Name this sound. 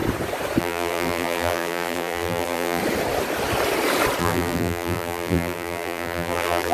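waves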